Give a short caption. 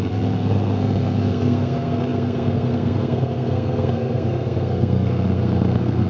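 Camera motorcycle's engine running at a steady low speed, its pitch drifting a little as the throttle changes.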